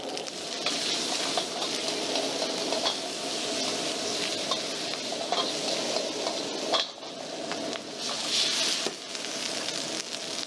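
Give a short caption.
A high-output gas wok burner runs with a steady rush, while a metal ladle clanks and scrapes against the steel wok.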